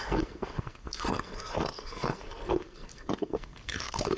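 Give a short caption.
Frozen ice rings being bitten and chewed.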